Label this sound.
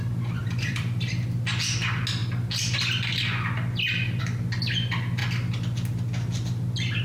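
budgerigar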